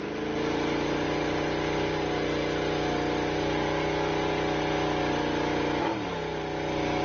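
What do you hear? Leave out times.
Yamaha YZR-M1 MotoGP bike's inline-four engine running at a steady fast idle with the bike standing still.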